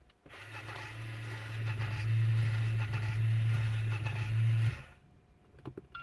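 Toy ice cream truck's battery-powered windshield wiper motor running with a steady hum and rattle, starting about half a second in and stopping just before five seconds. A button click comes near the end.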